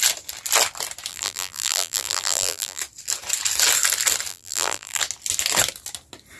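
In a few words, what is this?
foil wrapper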